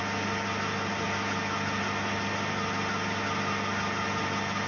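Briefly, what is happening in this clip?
Metal lathe running steadily while a cutting tool turns a small metal shaft down to size.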